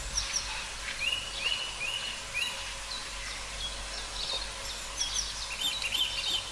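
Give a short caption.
Several wild birds singing, with many short chirps and trills overlapping throughout, over a faint steady hum.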